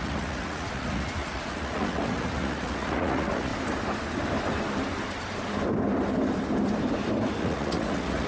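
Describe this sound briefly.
Thunderstorm: rain falling steadily.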